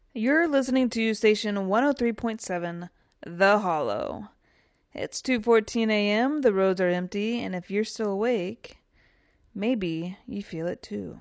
Speech > Solo speech
“Late Night Signal” (radio host / mysterious broadcast / liminal vibes)
A surreal, haunting radio host message for late-night liminal vibes—ideal for analog horror, ARGs, or eerie scene intros.
lateNightScriptscript, mysterybroadcast, radioshow, script